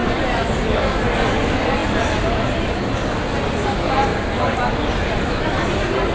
Athens, Syntagma Square - entrance to metro platforms on Syntagma Square
binaural. late afternoon. lots of people on the station going towards and from the platforms. (sony d50 + luhd PM01bins)
6 November 2015, ~18:00